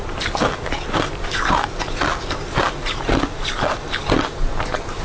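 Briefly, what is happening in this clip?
Finely crushed ice being bitten and chewed close to the microphone.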